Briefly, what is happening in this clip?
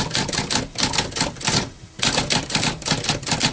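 Typewriter keys clacking in rapid succession.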